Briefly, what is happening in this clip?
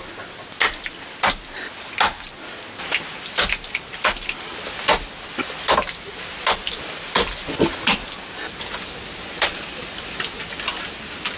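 Hand-tool work: first softer, irregular noises.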